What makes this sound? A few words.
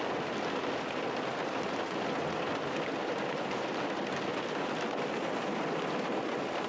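siren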